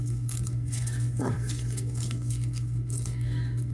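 Crinkling and rustling of a strip of double-sided tape and its backing liner being handled and peeled, a string of short scratchy crackles, over a steady low hum.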